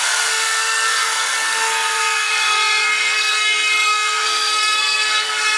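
RotoZip spiral saw running at full speed and cutting into a wall: a loud, steady, high-pitched whine.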